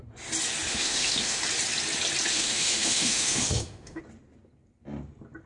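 Bathroom sink tap turned on, water running into the basin for about three seconds, then shut off abruptly. A few light knocks follow near the end.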